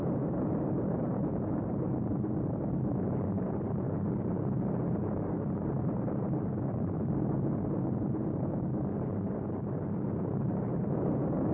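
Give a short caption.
Piston-engine propeller bombers droning steadily in flight.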